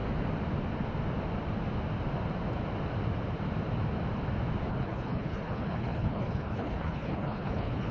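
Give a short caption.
Steady rush of heavy falling and churning water from Rjukanfossen waterfall and the white-water river below it, running at full flow.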